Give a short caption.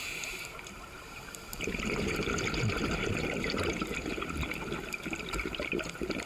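Scuba diver breathing through a regulator underwater.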